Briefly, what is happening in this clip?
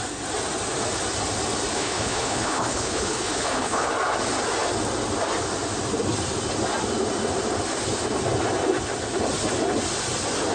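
High-pressure washer jet spraying water onto a truck's wheels and chassis: a loud, steady hiss of spray and splashing that shifts a little as the jet moves.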